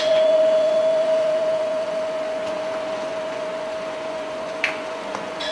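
A struck metal percussion instrument rings out at one steady, bell-like pitch, slowly fading. A second strike near the end sets the ringing tone pulsing.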